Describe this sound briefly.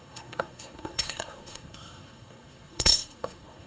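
Cleaver slicing a green bell pepper on a wooden chopping board: a handful of irregular sharp knocks of the blade on the board.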